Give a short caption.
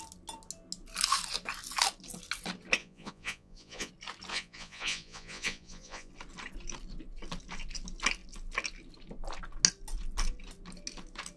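Close-miked eating: wet chewing and crunching of seafood stew with bean sprouts and rice wrapped in roasted seaweed, as irregular clicks throughout. A few louder slurps.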